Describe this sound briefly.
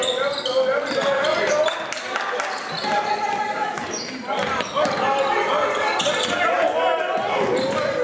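A basketball bouncing on a hardwood gym floor, with players and spectators talking and calling out, all echoing in a large hall.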